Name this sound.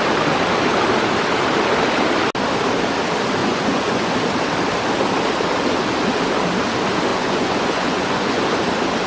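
stream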